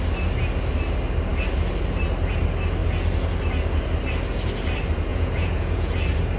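Insects chirping in short, repeated high chirps, roughly once or twice a second, over a steady low rumble.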